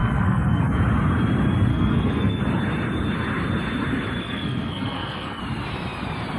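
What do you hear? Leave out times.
Jet airliner coming in low over the runway to touch down, its engines loud and steady with a high whine that rises a little, holds.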